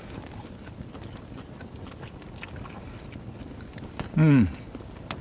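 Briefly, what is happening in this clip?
A man biting into a fried bratwurst in a bun and chewing it.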